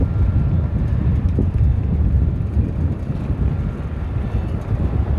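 Lockheed C-130H Hercules's four Allison T56 turboprop engines droning as the aircraft banks overhead, heard as a steady low rumble, with wind buffeting the microphone.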